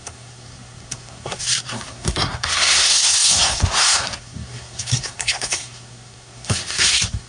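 Paper and card handling: a papery rustle lasting about a second as the album's photobook is closed and slid across the table, then a run of light taps and clicks as photocards and inclusions are set down and shifted.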